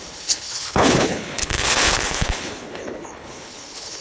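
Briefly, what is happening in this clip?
Task Force 12 firework rockets fired one after another.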